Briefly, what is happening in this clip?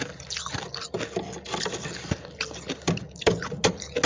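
Soft freezer frost crunching as a metal spoon digs into and scoops it, in quick, irregular crunches.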